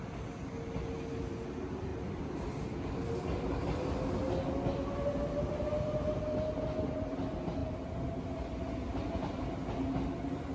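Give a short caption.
Izu Kyuko 2100 series 'Resort 21' electric train pulling out along the platform, its motor whine rising in pitch as it picks up speed over a steady rumble.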